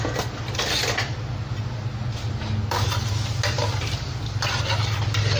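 A metal spoon stirring in a wok of water, chillies and shallots, with several short scrapes and knocks against the pan over a steady low hum.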